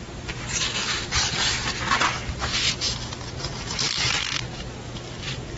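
Pages of an old newsprint comic book being turned by hand: a faint rustle and swish of paper in several bursts from about a half to four and a half seconds in, loudest twice in the middle.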